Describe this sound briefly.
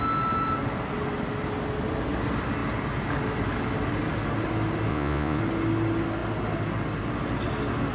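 Caterpillar skid-steer loader's back-up alarm beeping over its running engine and road traffic: a few irregular beeps of varying length.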